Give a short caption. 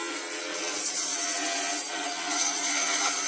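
Pegas 21-inch scroll saw running and cutting interior flower cutouts in a stacked wood blank, a steady motor hum under a hissing cut.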